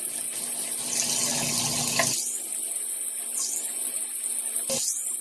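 A steady high test-tone beep cuts off a moment in. Then a bathroom sink tap runs faintly with a steady hiss.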